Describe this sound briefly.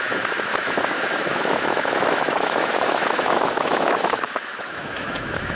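Wind buffeting the microphone of a camera moving along a paved path, with rolling road noise and crackles.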